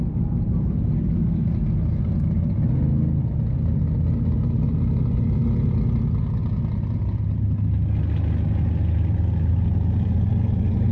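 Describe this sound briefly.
Classic car engines running with a low, steady rumble as the cars drive slowly past one after another.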